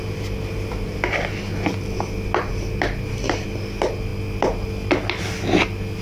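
A knife cutting a chilled chocolate biscuit cake in a baking dish, with a dozen or so sharp clicks and taps about two a second as the blade strikes the dish.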